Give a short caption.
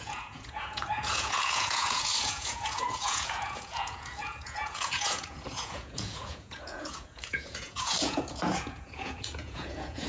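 Close-up eating sounds: chewing and crunching of food in irregular bursts.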